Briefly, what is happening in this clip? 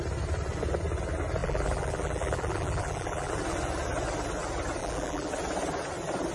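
UH-60 Black Hawk helicopter flying in low and close to hover over a rooftop, its rotor and twin turboshaft engines loud and steady.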